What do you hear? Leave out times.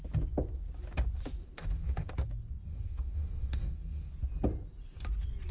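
Hands working on wiring in a jet ski engine bay: a run of irregular plastic clicks and knocks as zip ties and connectors are handled, over a steady low hum.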